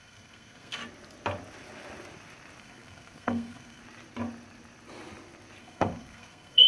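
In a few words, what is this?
spatula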